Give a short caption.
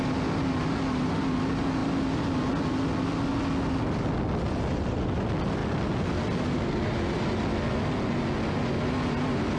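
Dirt late model race car's V8 engine at racing speed, heard from inside the cockpit.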